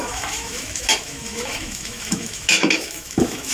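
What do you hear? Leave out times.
A long wooden-handled spoon stirring cooked rice in a large aluminium pot.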